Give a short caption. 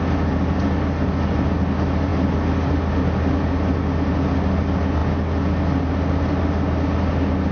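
DB Class 633 PESA Link diesel multiple unit heard on board while running at speed: a steady low diesel drone mixed with wheel and rail rolling noise, unchanging throughout.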